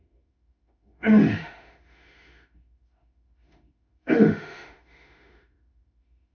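A man breathing out hard on each repetition of resistance-band bent-over rows: three sharp, forceful exhales about three seconds apart.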